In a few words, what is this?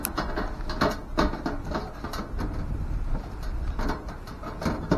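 clicking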